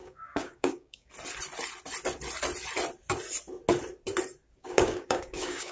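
Steel spatula scraping and knocking against a nonstick pan while gram flour is stirred into melted sugar syrup: a run of irregular clicks and scrapes.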